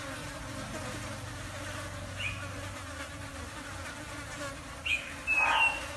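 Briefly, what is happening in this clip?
Flies buzzing steadily around a foul-smelling elephant foot yam flower, drawn to its carrion-like scent.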